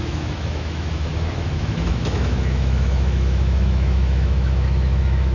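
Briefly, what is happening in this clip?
Hybrid bus heard from inside the saloon, its low drivetrain rumble running throughout.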